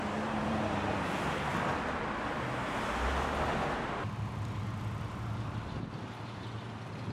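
Street traffic noise: cars passing on a busy city street, a steady hiss and rumble. The louder traffic sound drops off suddenly about halfway through, leaving a quieter low rumble.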